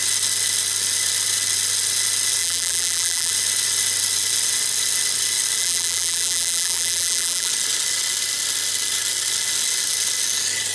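Small low-voltage electric motor salvaged from a computer drive, run by a homemade Peltier thermoelectric generator, spinning its wheels at high speed with a steady high-pitched whine. It fades a little near the end.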